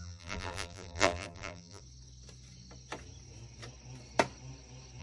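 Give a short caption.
Irregular hollow clacks and knocks of split bamboo slats being laid and tapped into place on bamboo poles, sometimes in quick clusters, over a steady high insect drone.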